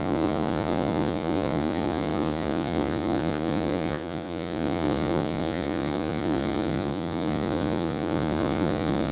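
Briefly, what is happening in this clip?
Train running-noise heard from an open coach window.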